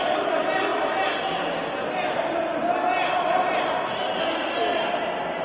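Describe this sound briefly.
Loud shouting voices of coaches and spectators echoing in a large sports hall during a wrestling bout.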